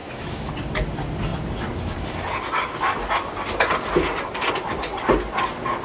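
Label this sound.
dog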